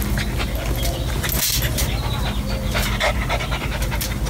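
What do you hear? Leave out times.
Rottweiler puppy panting faintly while mouthing a towel, with scattered sharp clicks and knocks.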